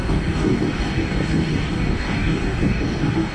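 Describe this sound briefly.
Cab sound of 1899 Rio Grande Southern No. 20, a 4-6-0 Ten-Wheeler steam locomotive, under way: a loud, steady running rumble from the engine and wheels on the rails.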